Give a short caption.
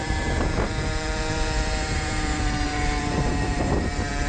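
Generic Trigger SM 50's 50cc two-stroke engine running at a steady high-pitched note under way through an aftermarket exhaust and header.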